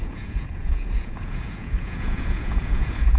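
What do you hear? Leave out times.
Mountain bike rolling down a rough gravel dirt track, heard through a GoPro Hero 2's camera microphone: a steady rumble of tyres on stones and wind on the microphone, with low thumps from bumps.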